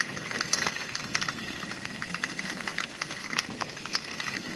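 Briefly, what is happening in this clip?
Bicycle tyres rolling over a gravel path: a continuous crackle and crunch of small stones.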